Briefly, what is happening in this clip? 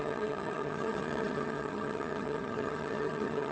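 Propane flame heating an engine-manifold prop: a loud, steady roar with a constant hum in it that does not change.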